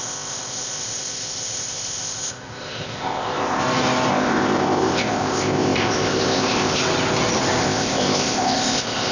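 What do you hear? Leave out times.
A robot-tended CNC machining cell running, with a steady mechanical hum and several steady whining tones.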